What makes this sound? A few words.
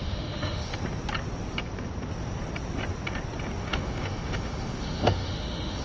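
door controller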